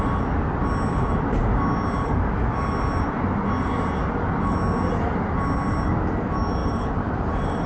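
A vehicle's reversing alarm beeping about once a second, a short high beep each time, over a steady low rumble of background noise. A single sharp click a little under one and a half seconds in.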